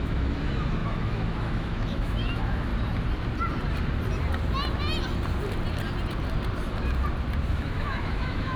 Gongxue N. Rd., South Dist., Taichung City - Child
Child, Small park, Traffic sound, sound of the birds